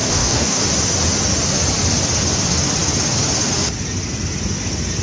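Steady high-pitched chorus of insects from late-summer outdoor ambience, dropping away sharply about four seconds in, leaving a quieter background.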